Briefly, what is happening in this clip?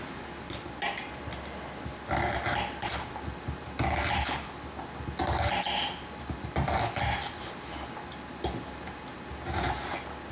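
Kitchen knife cutting yellow onion into small cubes.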